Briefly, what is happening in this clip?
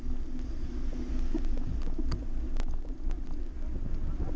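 Wind buffeting and road rumble on a handlebar-mounted action camera while cycling, a heavy steady low rumble broken by scattered sharp clicks and knocks.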